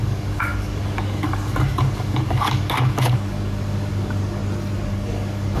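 Light clicks and taps from a small plastic tray being handled, bunched between about one and a half and three seconds in, over a steady low hum. Near the end the hum gives way to an even hiss.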